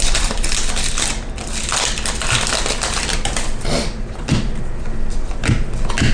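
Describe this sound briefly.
Foil trading-card pack wrappers being torn open and crinkled by hand.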